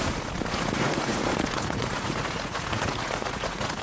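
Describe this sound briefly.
Steady rain on the fabric of a tipi tent, heard from inside, an even hiss with a few scattered sharper ticks.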